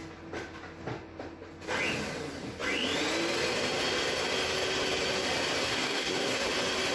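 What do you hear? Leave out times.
Electric mixer beating margarine, sugar and eggs together.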